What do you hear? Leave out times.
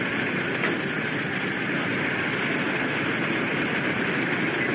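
Steady rumble of vehicle engines and traffic around a ferry terminal, through an old camcorder microphone.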